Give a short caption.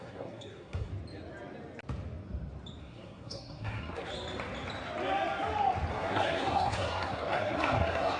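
Basketball bouncing on a hardwood gym floor as it is dribbled.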